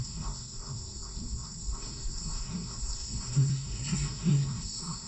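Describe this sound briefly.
A steady, high-pitched chorus of insects.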